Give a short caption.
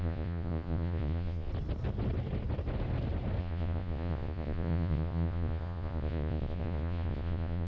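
Steady heavy wind noise on the microphone of a camera riding at highway speed, mixed with a low road and vehicle rumble.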